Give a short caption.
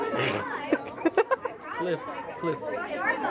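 Indistinct chatter of a crowd of children and adults in a large room, many voices overlapping.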